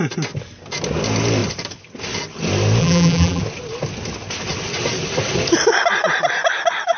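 Golf cart engine revving up and back down twice over a steady rushing noise, the sound of the cart stuck in mud with its wheels spinning.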